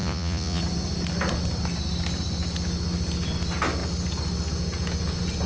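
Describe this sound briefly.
Rainforest insect chorus.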